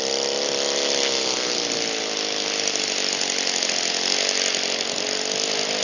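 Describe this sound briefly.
Small single-cylinder engine of a radio-controlled model aircraft running at low throttle while taxiing, its pitch rising and falling with the throttle several times.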